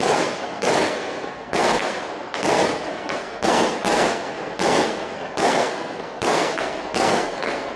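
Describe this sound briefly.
Black Cat 'Spectre' single-ignition firework cake firing a continuous barrage.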